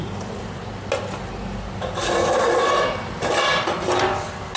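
Steel dishes being handled on a tiled floor: a scrape lasting about a second in the middle, with a click before it and a few short knocks after it.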